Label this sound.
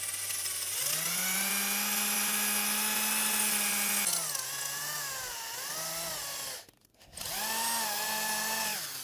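electric drill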